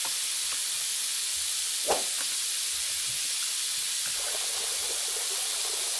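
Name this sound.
sizzle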